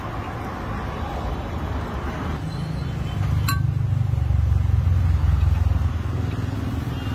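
Street traffic: a motor vehicle's engine rumble that swells about halfway through as it passes close by, with one sharp clink just before the peak.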